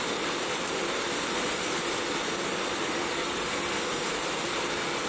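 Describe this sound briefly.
Plastic injection moulding machine running through a cycle with a steady hum.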